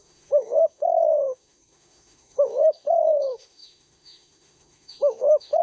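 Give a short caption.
Spotted dove (tekukur) cooing.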